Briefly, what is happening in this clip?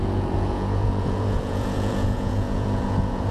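Honda Zoomer-X scooter's small single-cylinder engine running while riding.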